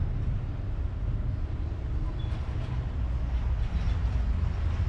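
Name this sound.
truck engine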